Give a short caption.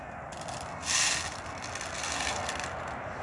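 Handling of an airsoft pistol's CO2 magazine while a CO2 capsule is fitted.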